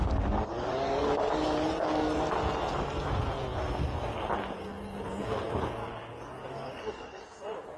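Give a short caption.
Electric-converted pickup truck moving slowly over a gravel drive, heard faintly: tyres crunching on stones, with no engine sound.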